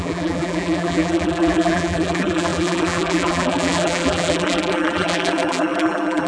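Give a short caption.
A Polish EU07-family electric locomotive and its TLK passenger coaches rolling past on the station track.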